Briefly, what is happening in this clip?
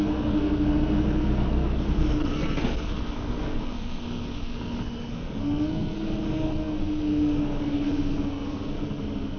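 Mercedes-Benz Citaro city bus's engine idling at a stop: a steady hum that rises in pitch a few times and drops back.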